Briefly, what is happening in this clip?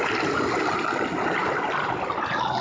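Floodwater rushing and splashing as a hand pulls wet leaves out of a clogged street drain.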